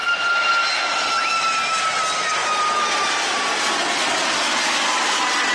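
Boeing 737 airliner's twin turbofan engines at takeoff thrust during the climb-out just after liftoff: loud, steady jet noise with a high fan whine that slowly falls in pitch as the plane passes.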